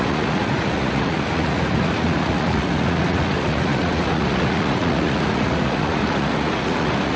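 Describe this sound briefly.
Steady rain falling, a dense, even hiss that holds at one level without breaks.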